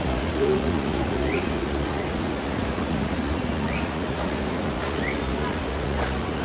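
Forest ambience: a steady high-pitched insect drone under a low rumble of background noise, with short rising bird chirps repeating every second or so and a few brief higher whistles.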